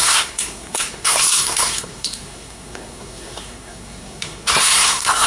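A small child chewing a dry, crunchy crumb mix of graham crackers, dry oatmeal and crushed Oreo cookies, in a few short bursts of crunching, then a pause of about two seconds, then more crunching near the end.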